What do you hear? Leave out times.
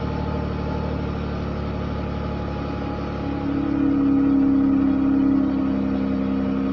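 A 2017 Dodge Charger's 3.6-litre V6 is idling steadily after a cold start.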